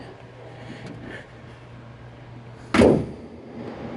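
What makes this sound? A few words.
thump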